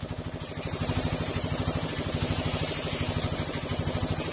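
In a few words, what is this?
spray gun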